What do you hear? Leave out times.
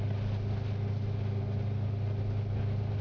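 Cummins B Gas Plus natural-gas engine of a 2007 Eldorado National EZ Rider II transit bus, heard from inside the cabin while the bus drives.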